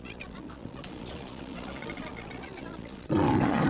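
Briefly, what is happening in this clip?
A string of animal calls. First two long, loud, rough calls.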